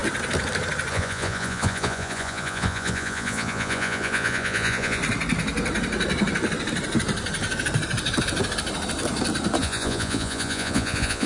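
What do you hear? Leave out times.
Roundhouse Jennie miniature live-steam locomotive running with a steady hiss of steam and rapid exhaust chuffing, heard from the wagon it hauls. Its wheels and the wagon's wheels click and rattle continuously over the garden-railway track.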